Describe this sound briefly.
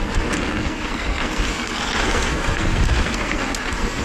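Mountain bike riding fast down a dirt trail: tyres rolling and crunching over loose ground, with many scattered clicks and rattles and wind rumbling on the microphone.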